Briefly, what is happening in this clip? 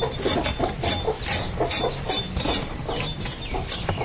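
White radish being scraped and cut by hand against a bonti, an upright curved kitchen blade.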